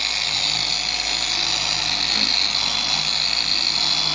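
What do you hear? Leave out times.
Dual-action orbital sander running steadily on wet car paint, machine wet sanding: a steady motor whine over the rasp of the pad.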